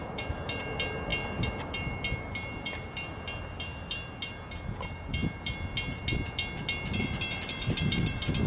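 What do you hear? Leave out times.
Railroad grade-crossing warning bell ringing in rapid, even strokes, signalling an approaching train.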